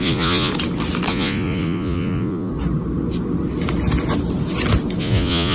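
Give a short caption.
Foil trading-card pack wrappers crinkling and rustling as the packs are handled and shuffled on a felt table.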